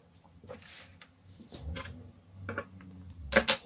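Light handling noises: scattered small clicks and taps, with two sharper clicks in quick succession about three seconds in.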